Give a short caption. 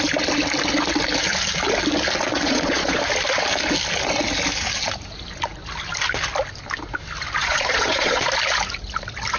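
Water running or pouring steadily into a container.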